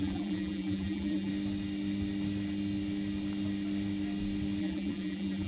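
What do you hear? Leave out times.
Sharp (Vestel) ES-GFB7145W washing machine tumbling its load in the main wash of a 90° boil wash: a steady motor hum with the swish of sudsy water.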